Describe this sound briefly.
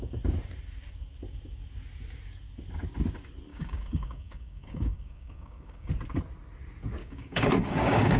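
Clattering knocks and rattles of a truck cab's plastic storage-compartment lids and fittings being handled.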